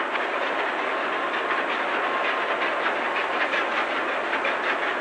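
Large marine diesel engine running: a steady, dense mechanical clatter of rapid ticks and knocks.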